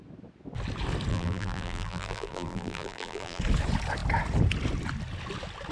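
Water splashing and sloshing against shore rocks as a landing net scoops up a trout that thrashes in it, with wind buffeting the microphone. The splashing starts about half a second in and is loudest around three and a half to four and a half seconds in.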